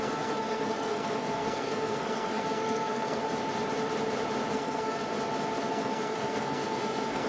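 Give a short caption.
Printing press running steadily as the web travels over its idler rollers: an even machine noise with a steady hum and a higher whine.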